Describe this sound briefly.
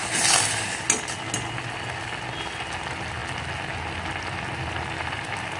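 Instant noodles boiling in a steel pot on the stove.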